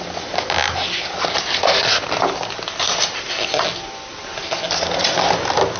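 A page of a hardcover picture book being turned and smoothed flat by hand: soft paper rustles and a few light taps and clicks.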